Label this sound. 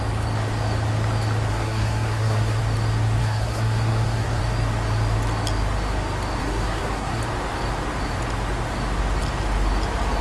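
cricket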